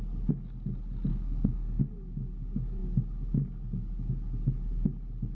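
A drum from a danza procession beating a steady, even rhythm of about two and a half low thumps a second, over a steady low rumble.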